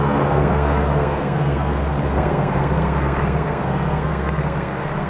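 Piston engines and propellers of a B-29 bomber droning as it flies off, the pitched drone giving way to a steady rushing noise that slowly grows fainter.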